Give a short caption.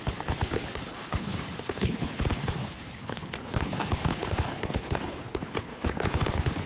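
A rapid barrage of aerial firework shells bursting.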